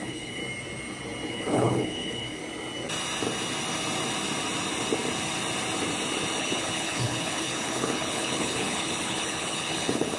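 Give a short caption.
Handheld electric hand mixer running, its twin beaters whipping instant coffee, sugar and hot water in a glass bowl toward a foam.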